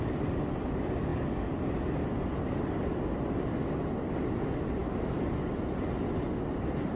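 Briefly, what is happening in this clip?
New York City Subway trains running through an underground station.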